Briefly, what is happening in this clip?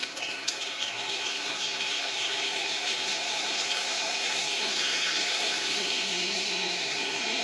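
Becker vacuum pump switched on and spinning up.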